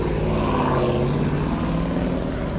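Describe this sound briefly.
Car engine running over a steady low rumble.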